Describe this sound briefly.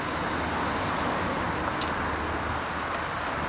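Road traffic going by steadily.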